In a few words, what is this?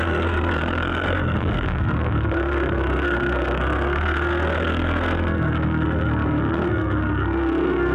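dirt bike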